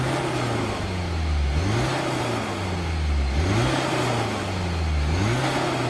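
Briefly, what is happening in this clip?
BMW 420d's four-cylinder turbodiesel breathing through a Cobra Sport stainless steel performance exhaust, revved again and again at standstill.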